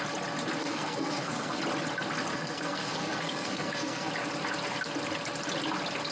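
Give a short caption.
Aquarium water trickling and splashing steadily as it drains into the sump of a large cichlid tank system, with a faint steady hum underneath.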